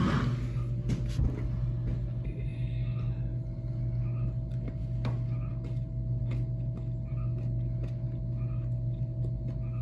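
Steady low hum of room tone, broken by two sharp knocks about a quarter second and a second in.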